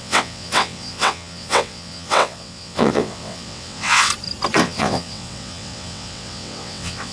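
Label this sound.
knocking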